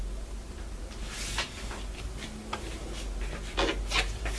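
Crinkling and rustling of a rhubarb tart's shiny red wrapping as it is handled and set down: a string of short scrapes and crackles, thickest about three and a half seconds in, over a steady low hum.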